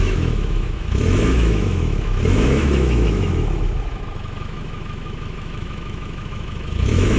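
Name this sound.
diesel engine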